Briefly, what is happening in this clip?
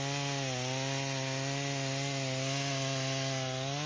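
Two-stroke Stihl chainsaw idling.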